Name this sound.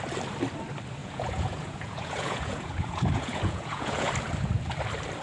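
water sloshing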